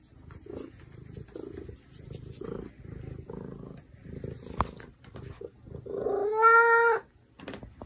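Tabby house cat purring in a low, rhythmic pulse while being stroked, with one loud, drawn-out meow about six seconds in that lasts about a second.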